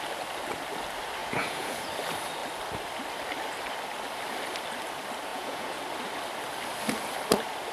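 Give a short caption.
Small river flowing steadily over its stones.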